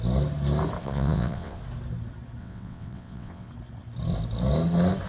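Lifted Toyota 4x4's engine revving under load as it crawls up a steep rock slab. It swells in two bursts, about half a second in and again about four seconds in, and settles to a low steady run between them.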